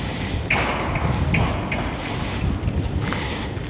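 Footsteps on a paved outdoor surface, a step about every second, over a steady low rumble of wind on the microphone.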